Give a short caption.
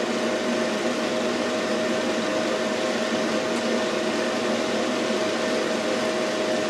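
Film projector running: a steady mechanical whir with a constant hum.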